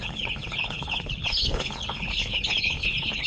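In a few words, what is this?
chick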